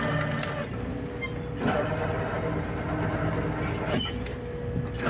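Fishing boat's deck machinery running steadily and loudly while a winch works the brailer basket loading fish from the purse seine. It has a whining tone that shifts pitch a few times and three short clanks.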